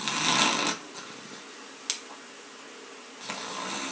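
A child's breathy, throaty vocalising or noisy breathing, heard twice, from a boy with breathing problems. A single sharp click comes a little over one and a half seconds in.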